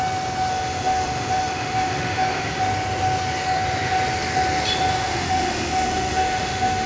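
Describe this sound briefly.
Railway level-crossing warning alarm sounding one steady, unbroken tone over a low rumble, signalling an approaching train.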